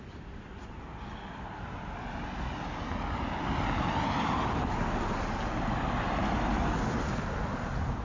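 A car passing on a wet road: the tyre hiss swells over a few seconds, peaks midway and then fades.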